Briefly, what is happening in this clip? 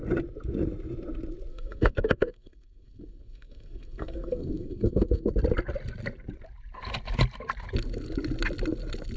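Water sloshing and bubbling with scattered knocks, a dull steady wash.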